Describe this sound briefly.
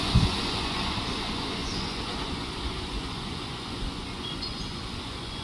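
JR East E235 series 1000 electric train pulling out of the station: the motor whine rises in pitch early on over the steady noise of the wheels on the rails.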